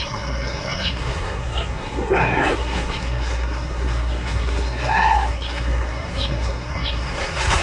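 A cat meowing twice: a lower, falling meow about two and a half seconds in and a higher, arching meow about two and a half seconds later. A brief burst of noise near the end.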